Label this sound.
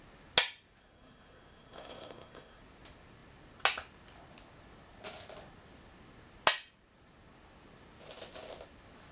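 go stones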